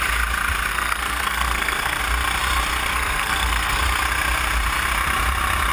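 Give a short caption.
Sodikart RT8 rental kart engine running at speed around the track, its revs slowly rising and falling through the corners, under a heavy rumble of wind and vibration on the onboard camera.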